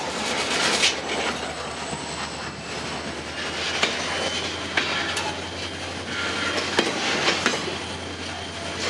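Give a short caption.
Freight cars rolling slowly past, steel wheels clicking over rail joints.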